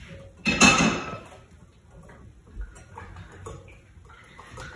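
A sudden clatter of kitchenware about a second in, fading quickly, then faint scattered clinks and taps.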